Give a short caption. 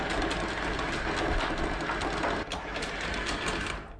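Anchor windlass hauling in the anchor chain in two runs.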